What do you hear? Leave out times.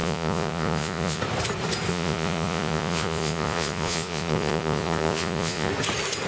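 Passenger coaches rolling past close by: a steady, loud rumble of wheels on the rails with frequent sharp clicks and clacks.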